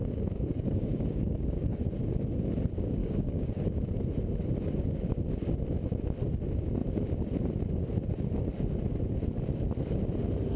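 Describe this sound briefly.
Steady low rumble of wind and road noise on a roof-mounted GoPro on a car cruising at highway speed, with no clear engine note standing out.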